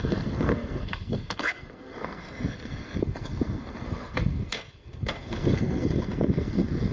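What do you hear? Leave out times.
Skateboard wheels rolling and carving over a concrete bowl, the rolling swelling and fading as the rider pumps through the transitions. Several sharp clacks from the board are spread through it.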